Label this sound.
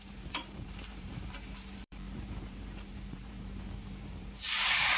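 frying pan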